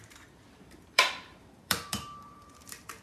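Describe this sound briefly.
Eggs cracked on the rim of a glass blender jar: a few sharp taps and crunches of breaking shell.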